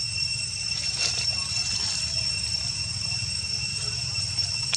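Outdoor ambience: a continuous high insect drone on two steady pitches over a steady low rumble, with a faint click about a second in and a sharper one near the end.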